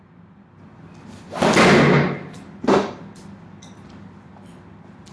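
A football-shaped foam stress ball, cast from a sling, slams into an apartment door about one and a half seconds in, the door ringing briefly. A second, slightly quieter thud follows about a second later.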